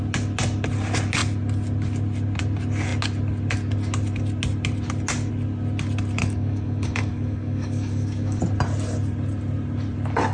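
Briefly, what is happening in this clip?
A white plastic rice paddle tapping and scraping against thin plastic tubs as thick purple paste is spread and smoothed, giving irregular light clicks and knocks over a steady low hum.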